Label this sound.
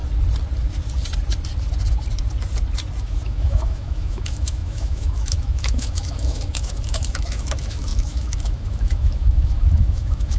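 clicks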